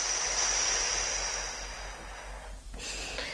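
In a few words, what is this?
breathing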